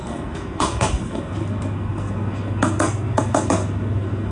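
Sharp clicks and taps of a plastic cosmetic powder jar being handled and opened, in two small clusters about a second in and around three seconds in, over a low steady hum.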